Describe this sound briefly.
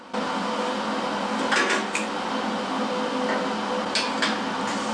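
MIG welding on steel: the welding arc running in long stretches that shift in tone a few times.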